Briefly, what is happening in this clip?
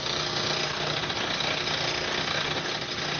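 Homemade camshaft grinder: an electric motor drives an abrasive wheel that grinds a steel camshaft lobe, throwing sparks, while the camshaft is turned by hand. The grinding is steady.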